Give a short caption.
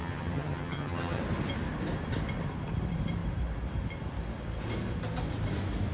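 City street traffic: vehicle engines running and passing as a steady low rumble.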